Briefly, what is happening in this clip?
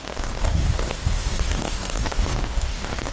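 Heavy rain falling on an umbrella held over the camera and on the wet street: a steady, dense hiss of drops.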